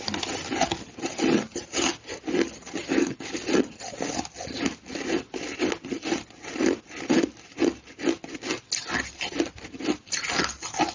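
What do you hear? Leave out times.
Purple frozen 'ice flower' ice being bitten and chewed close up.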